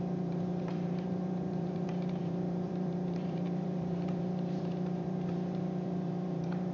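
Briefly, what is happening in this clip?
Makita electric rotary polisher with a wool pad running steadily, buffing compound into a solid surface countertop to a gloss.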